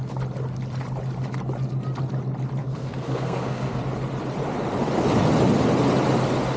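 Small waves breaking and washing up a sandy beach, with one wash swelling loudest about five seconds in. A steady low hum runs underneath.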